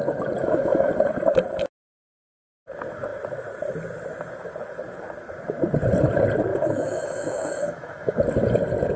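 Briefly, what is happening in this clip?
Muffled underwater noise picked up through an action camera's waterproof housing while scuba diving.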